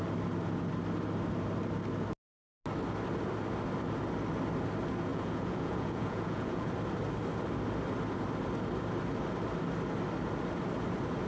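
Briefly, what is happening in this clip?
Steady road and engine noise of a car driving, heard from inside the cabin.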